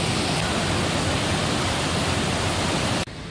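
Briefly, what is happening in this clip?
Rushing water of a fast river and a broad waterfall spilling over a weir: a steady, loud hiss that grows louder as the waterfall comes close. Its tone changes abruptly several times.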